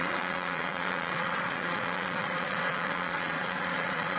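Homelec countertop blender running at a steady speed, its motor giving a constant hum as it blends a thin liquid mix of milk, cream and eggs.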